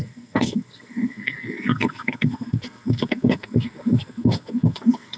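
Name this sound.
handling noise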